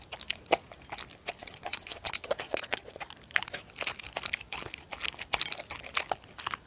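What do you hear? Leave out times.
Dogs eating dry kibble mixed with pieces of beef, chicken breast and egg from a plate: continuous rapid crunching and chewing.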